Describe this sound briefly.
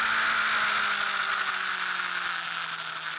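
Sport motorcycle engine heard from the rider's seat under heavy wind rush.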